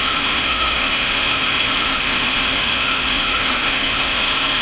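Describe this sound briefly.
Air compressor running steadily to draw the vacuum that holds the bowl on a lathe vacuum chuck: an even hiss with a steady low hum.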